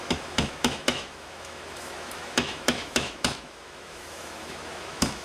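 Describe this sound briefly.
Hammer driving nails through a drywall sheet into the wall studs: quick groups of sharp blows, three to five at a time.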